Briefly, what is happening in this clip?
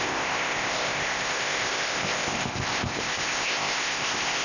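Heavy rain pouring steadily onto garden foliage and a flooded paved lane.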